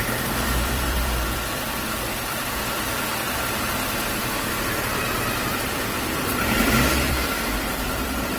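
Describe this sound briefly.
Suzuki car engine running rough at idle, its level swelling briefly a few times: a misfire traced to a failing ignition coil.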